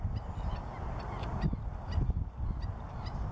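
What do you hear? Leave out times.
Black-necked stilt giving a series of short, high, goose-like yipping calls, over a steady low rumble.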